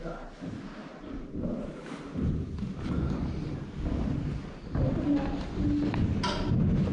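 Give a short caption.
Footsteps on a metal spiral staircase with grated treads.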